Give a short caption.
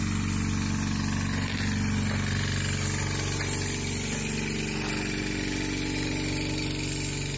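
A motor running steadily under a high hiss.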